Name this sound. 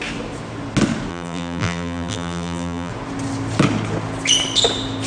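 basketball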